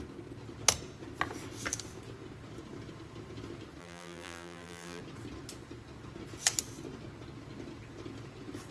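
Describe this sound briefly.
A metal spoon clinking and tapping as sugar is spooned and spread over buttered paratha dough.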